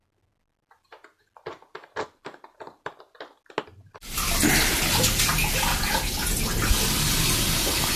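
A few light clicks or taps, then about four seconds in, water suddenly starts running steadily, as from a tap.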